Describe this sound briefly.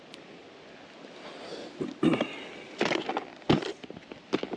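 Fishing tackle handled while the bead and lure are changed.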